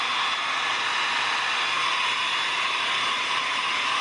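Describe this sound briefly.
Handheld hair dryer running steadily, blowing air over a Shih Tzu's coat: a constant rush of air with a thin, steady high whine.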